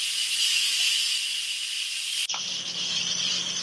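Steam jetting from an Instant Pot's pressure-release valve turned to venting, a steady hiss as the pressure built up over a long cook is quick-released. About two and a half seconds in the hiss turns duller and lower.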